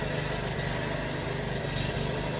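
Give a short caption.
A motor or engine running steadily, a constant low hum that stays the same throughout.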